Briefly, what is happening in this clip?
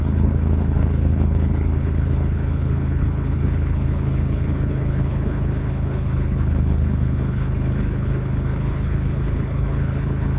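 Ducati Scrambler 1100's air-cooled L-twin engine, breathing through a Termignoni exhaust, running at a steady cruise while riding. The note holds steady.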